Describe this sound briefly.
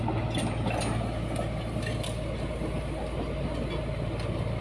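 Komatsu D85ESS-2 crawler bulldozer's diesel engine running steadily, with frequent sharp metallic clinks and clanks over the drone.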